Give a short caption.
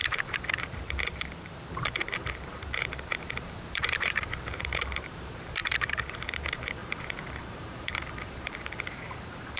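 Plastic wrapping crinkling and rustling as it is handled around a bottle, in short irregular runs of sharp crackles.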